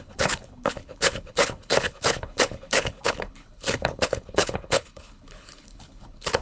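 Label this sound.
knocking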